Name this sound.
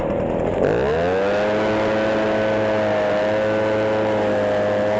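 leaf blower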